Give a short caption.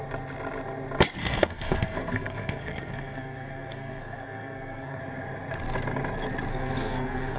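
Tank engine running steadily.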